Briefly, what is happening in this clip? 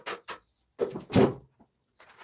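Steel trowels scraping and knocking in a tub of tile mortar and against a ceramic baseboard strip as mortar is spread on its back: a quick, irregular run of scrapes and clacks.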